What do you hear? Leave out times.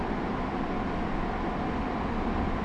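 Saitama Railway 2000-series electric train running at steady speed, heard inside the passenger car: a constant rumble of wheels on rail with a faint steady whine from the running gear, in a tunnel.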